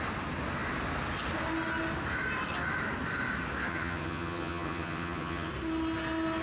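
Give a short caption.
Vehicle horn sounding in short, steady-pitched blasts.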